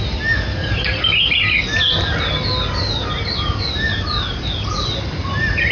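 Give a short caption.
Wild birds calling, many short high chirps and trills overlapping.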